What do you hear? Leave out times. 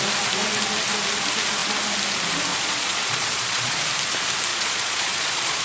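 A steady, even hiss like rain that grows slightly louder.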